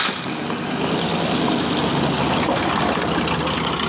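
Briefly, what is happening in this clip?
Truck engine running steadily at low revs.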